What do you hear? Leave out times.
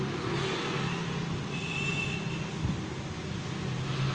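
A steady low mechanical drone over background hiss.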